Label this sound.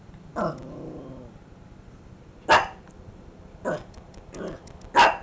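dog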